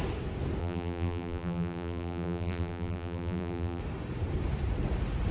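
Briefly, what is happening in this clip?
New York City subway A train heard from inside a moving car: a steady loud rumble of the wheels on the track, with a few sharp clacks scattered through it.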